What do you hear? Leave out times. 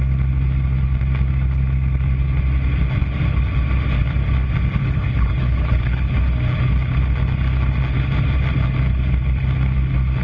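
Small engine of a miniature Corvette race car running steadily at speed, heard from onboard.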